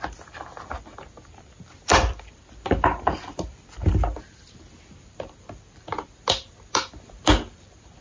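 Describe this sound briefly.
Handling an iPad and its case: irregular light clicks, taps and soft rustles as the tablet is pressed into a green frame with a clear back and the folding cover is moved.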